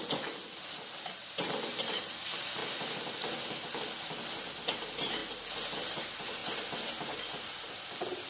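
Slotted metal spatula scraping and pressing tomato-chilli sambal around a metal wok, over a steady sizzle of frying oil. Sharp scrapes come at irregular moments, a few in the first half and a pair about four and a half seconds in.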